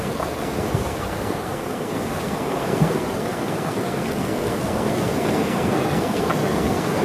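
Steady outdoor water ambience, a soft even rush of gently moving water, with a few faint ticks and a brief knock about three seconds in.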